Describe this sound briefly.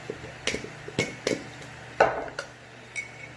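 Clinks and knocks of a glass honey jar and a metal spoon being handled over a small bowl: about eight sharp, separate knocks.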